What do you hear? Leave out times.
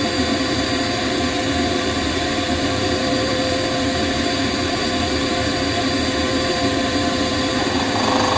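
Wood lathe running steadily as a bowl is turned: a constant motor whine over an even rush of cutting noise from the tool on the spinning wood.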